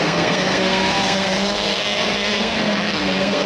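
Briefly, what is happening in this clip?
Engines of several autocross race cars running at high revs on a dirt circuit, their pitch shifting up and down as they go through the turns.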